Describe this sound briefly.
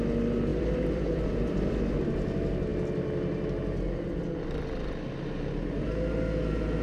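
JCB 541-70 Agripro telehandler's diesel engine running steadily as the machine drives, heard close up from outside the machine by its front wheel.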